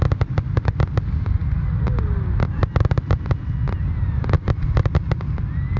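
Fireworks going off: rapid, sharp crackling pops in dense clusters over a steady low rumble.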